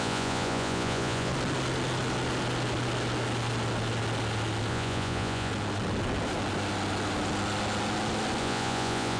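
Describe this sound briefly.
Honda CBF1000GT motorcycle riding at speed.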